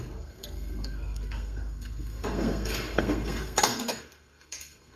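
Tableware clinking on a restaurant table: a few separate clicks and knocks of metal utensils and dishes. A low steady hum underneath cuts off about four seconds in.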